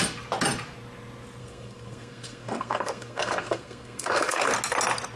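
Small metal parts and tools clinking and clicking as they are handled: two sharp clicks at the start, a short run of clicks about two and a half seconds in, and a busier, louder clatter about four seconds in.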